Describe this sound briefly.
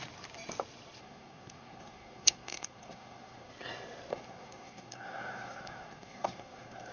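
Split-shelled acorns clicking and clinking against one another and a metal bowl as a hand sorts and handles them. The clicks are sharp and scattered.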